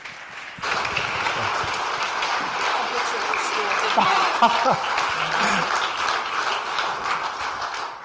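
Audience applauding: the clapping starts about half a second in, holds steady, and dies away near the end, with a short cheer from the crowd about halfway through.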